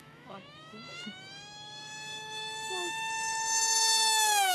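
Electric Funjet RC jet's motor and propeller whining at full throttle during a high-speed pass. The whine rises in pitch, then holds and grows louder, then drops in pitch at its loudest point near the end as the plane goes by.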